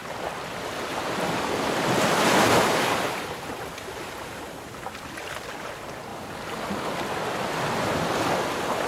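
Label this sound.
water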